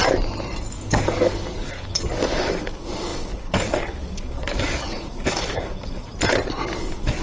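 Hand trowel scraping and scooping through a gritty potting mix of compost, coir, sieved topsoil and perlite in a tub, being stirred together: irregular crunching scrapes with a few sharper strokes against the side of the tub.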